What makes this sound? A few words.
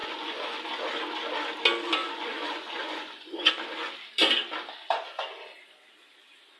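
frying pan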